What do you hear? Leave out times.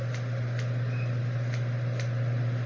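Grooming scissors snipping the hair on a dog's head: about a dozen short, sharp snips at an uneven pace.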